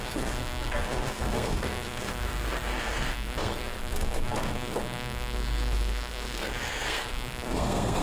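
Footsteps and small clicks and knocks while climbing stairs, then keys jangling and a door lock being turned and the door opened, the loudest clatter about halfway through, over a steady low hum.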